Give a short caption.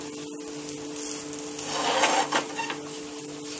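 Wooden spatula softly scraping under a dosa on a non-stick tawa.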